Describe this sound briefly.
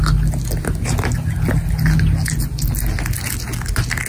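Australian Terrier puppy chewing on a plastic toothbrush: faint, irregular clicks and crunches of teeth on plastic.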